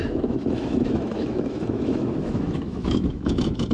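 Wind buffeting the microphone, mixed with rustling and scraping as a fishing kayak is boarded from rocks at the water's edge. A few short knocks come near the end.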